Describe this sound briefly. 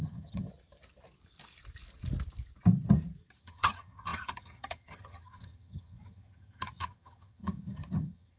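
Water poured in short spells from a plastic jerry can, splashing over dishes being rinsed, with light knocks of the dishes against each other and a few low dull bumps.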